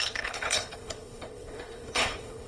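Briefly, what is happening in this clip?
Steel hand tools, a combination wrench and a socket on a ratchet, clinking against the lock nut and adjustment screw on a Ford C6 transmission case as the wrench is fitted to the nut. The sound is a scatter of light metallic clinks.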